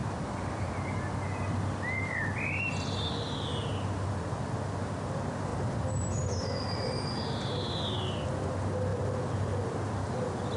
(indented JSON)
{
  "title": "Morgan Road, Reading, UK - The birds singing between the growls of the cars",
  "date": "2017-04-04 18:25:00",
  "description": "As I was walking up Kendrick Road of a fine spring evening, I noticed the air was thick with lovely birdsong so I stopped to listen. There is a wide road to the right of where I'm stood here, through which you can hear individual cars and lorries passing sporadically, with pauses in between where the resident birds can be heard singing out their wee hearts. Along with the occasional police siren. Recorded with my trusty Edirol R-09.",
  "latitude": "51.45",
  "longitude": "-0.96",
  "altitude": "62",
  "timezone": "Europe/London"
}